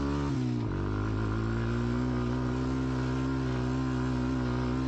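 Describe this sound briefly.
Quad bike engine running under throttle while being ridden.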